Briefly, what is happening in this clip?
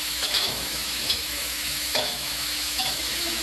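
Food sizzling as it fries in a pan.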